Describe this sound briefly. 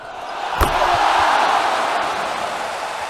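Basketball arena game sound: crowd noise swells and fades several times over a ball bouncing on the hardwood court.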